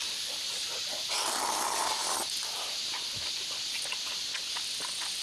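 A person eating noodle soup: one loud slurp lasting about a second, starting about one and a half seconds in, then small clicks of chewing and utensils.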